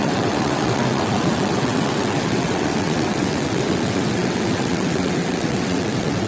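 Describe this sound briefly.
Swollen mountain river rushing in spate below a bridge, a steady, even rush of water with no let-up. The river is running high with rain and snowmelt.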